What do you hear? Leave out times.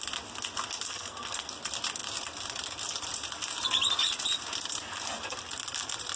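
A group of mice gnawing and crunching dry food pellets: a faint, steady, fast patter of tiny crunches and clicks.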